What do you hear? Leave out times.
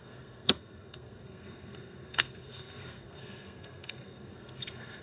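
A flathead tool prying at the seam of a Hivemapper dashcam's plastic housing: a few sharp clicks and ticks as it works in.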